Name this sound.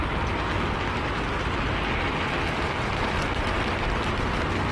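hiss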